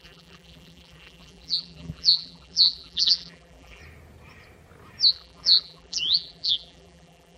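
Reed bunting singing: two short phrases of four or five high, sharp chirped notes each, the second phrase with a quick rising slurred note near its end.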